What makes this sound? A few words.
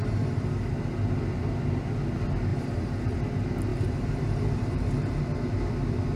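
machinery hum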